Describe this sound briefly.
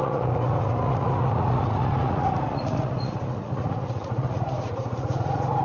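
Motorcycle engine running while being ridden, its note rising and falling as the speed changes.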